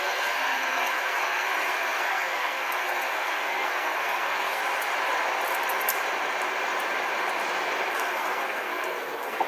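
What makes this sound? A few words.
applause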